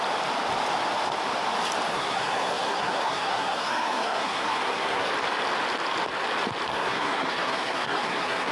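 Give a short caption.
Steady rushing of a rising creek over rocks, mixed with rain falling, with fine scattered drop ticks throughout.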